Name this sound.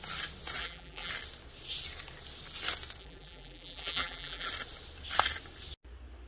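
tape bubble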